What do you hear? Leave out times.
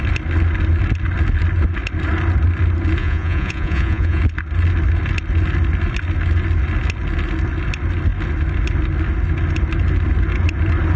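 Steady loud low rumble of wind and road vibration on a seat-post-mounted GoPro Hero 2 while a bicycle rolls along a paved road.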